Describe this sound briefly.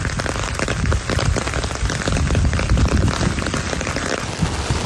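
Heavy rain falling on wet pavement and grass.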